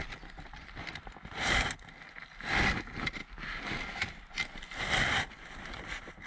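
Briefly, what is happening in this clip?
Footsteps on a dirt woodland trail.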